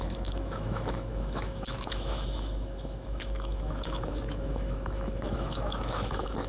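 Close-up mouth sounds of a person eating with her fingers: chewing and biting a mouthful, with wet smacks and scattered small clicks. One sharper click comes a little over one and a half seconds in.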